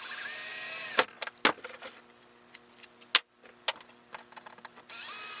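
Cordless drill running with a 1/8-inch bit, drilling mounting holes in a metal handle tube: one run of about a second, a few light clicks, then the drill runs again near the end.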